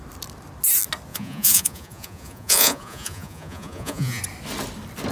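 A plastic zip tie being pulled tight around a bamboo pole in a few short, sharp zips as its teeth ratchet through the locking head, the strongest about a second in and near the three-second mark.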